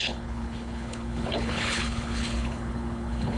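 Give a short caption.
Steel bolts and nuts clinking and scraping as they are picked up and fitted to pillow block bearing mounts on a steel locomotive truck frame.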